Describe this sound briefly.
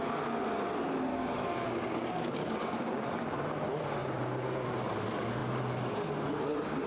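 McLaren M8E Can-Am car's 7.2-litre V8 idling steadily, blipped a few times so the revs briefly rise and fall.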